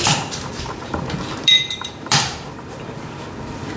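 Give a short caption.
Kitchen clatter: steel bowls, pans and utensils knocked and set down on a steel counter in short irregular knocks.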